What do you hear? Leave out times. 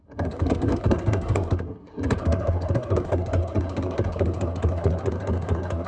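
Computerized sewing machine running a straight stitch through fabric, a fast, even needle rhythm.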